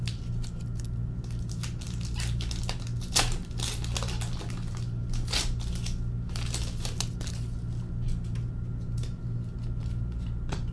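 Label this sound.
card pack wrapper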